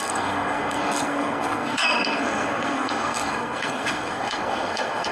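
Metal hand tools clinking: one sharp, briefly ringing clink a little under two seconds in, then a handful of light, irregular clicks.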